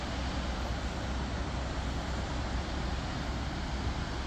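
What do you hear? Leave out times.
Steady roar of the Great Falls of the Passaic River in high, storm-swollen flow, with a deep low rumble beneath the rushing water.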